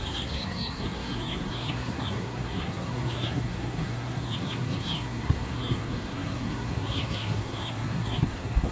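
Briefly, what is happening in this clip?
Young chicken chick peeping.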